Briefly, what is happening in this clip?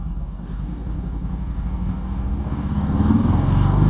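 2018 Harley-Davidson Sport Glide's Milwaukee-Eight 107 V-twin running through TAB Performance baffled mufflers, pulling away from a stop.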